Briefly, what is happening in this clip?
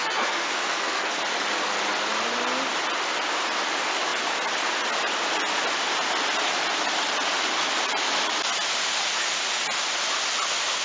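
Waterfall rushing: a steady, unbroken roar of falling water.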